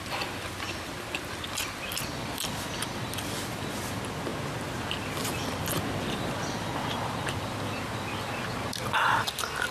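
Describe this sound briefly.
Close-up chewing and mouth sounds of someone eating a big mouthful of fatty char siu pork belly.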